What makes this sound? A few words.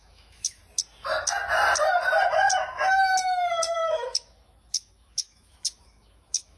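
rooster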